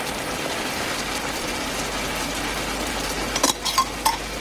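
Chicken in broth simmering in a large frying pan, a steady bubbling hiss. A few light clinks come near the end.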